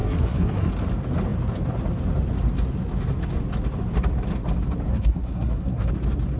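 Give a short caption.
Automatic car wash heard from inside the car: water and foam spraying over the windshield.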